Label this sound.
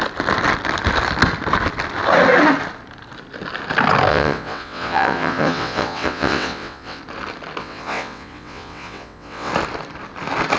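plastic bag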